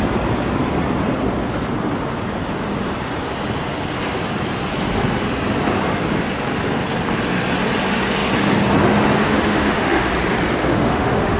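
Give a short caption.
Tobu 60000-series electric commuter train running past at a level crossing: its traction motors whine and climb in pitch over the wheels' rumble on the rails.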